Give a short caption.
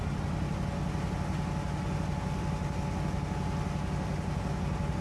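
Engine of a ZIL aerial-ladder fire truck running steadily at a low, even idle, with a faint steady whine above it.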